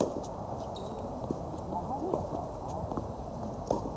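Tennis racket strings striking the ball during a rally: a sharp pop just after the start, fainter ball sounds in the middle, and the loudest pop near the end as the near player hits a forehand.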